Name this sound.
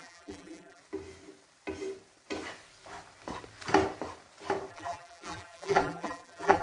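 stirring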